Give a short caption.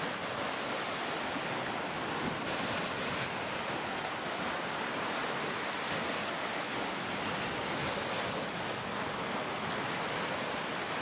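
Small ocean waves breaking and washing up a sandy beach: a steady rush of surf that swells and eases only slightly.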